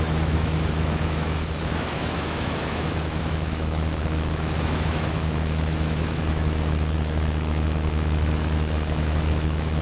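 Pneumatic needle scaler running steadily, its needles hammering concrete build-up off the face of a concrete pump piston cup: a loud, continuous buzzing chatter.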